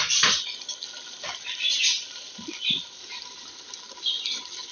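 Freshly added marinated fish pieces sizzling in hot masala gravy in a large aluminium pot, in short hissing spurts, the loudest right at the start.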